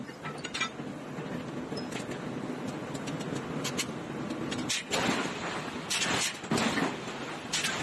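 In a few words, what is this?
power hammer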